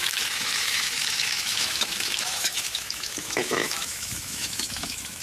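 Hot oil sizzling in a wok as fried paneer cubes are lifted out with a metal spatula. A few sharp metal clinks come about three and a half seconds in and once near the end.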